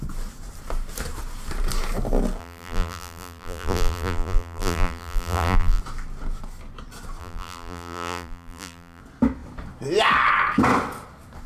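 A cardboard shipping case being handled and opened by hand: a string of knocks, taps and scrapes of cardboard, with a louder rip or scraping rush of cardboard near the end.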